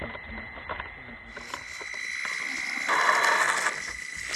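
Traxxas TRX-4M RC crawler's small electric motor and gears whining steadily as it climbs rock, with scattered clicks and a louder rush of noise about three seconds in.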